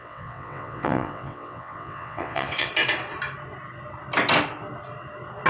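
Clatter of dishes and utensils being handled in a kitchen. There is a sharp knock about half a second in, a run of quick clinks around three seconds, another clatter about four seconds in and a last knock near the end, all over a faint steady hum.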